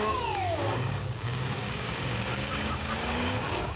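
Engines of several demolition-derby full-size pickup trucks running and revving as the trucks pull away. Around half a second in, one pitch rises and then falls.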